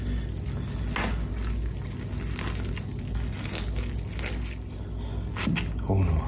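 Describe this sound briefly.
Scattered crunches and a few sharp clicks as a metal spatula and fingers work at the crisp baked-cheese crust of cannelloni in a stainless steel pan.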